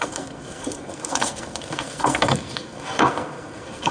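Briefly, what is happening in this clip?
Irregular clicks, taps and rattles of plastic wiring-harness clips and connectors being pried off a radiator cooling fan assembly with a trim tool, with a few sharper knocks among them.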